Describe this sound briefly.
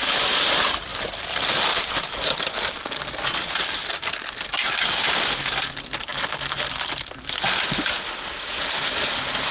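Plastic bags being crinkled and rustled by hand while thin flatbread is unwrapped and packed away, with irregular crackles.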